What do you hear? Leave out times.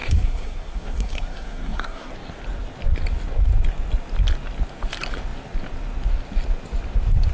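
Close-miked chewing of a mouthful of Philly cheesesteak casserole: soft, irregular chewing with scattered light clicks.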